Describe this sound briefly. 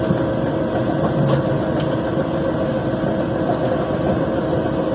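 ROPA Maus 4 sugar beet cleaner-loader running steadily while loading beet, its engine and conveyors giving a constant drone with a steady whine.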